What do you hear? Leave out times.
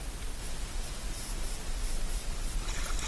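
Landing net with fish lifted out of the sea into a kayak.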